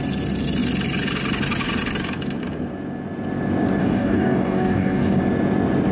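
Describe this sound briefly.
Mini mill spindle running steadily while a 6 mm high-speed steel drill bit cuts into metal at a slower speed than 1680 RPM, which was far too fast for the bit.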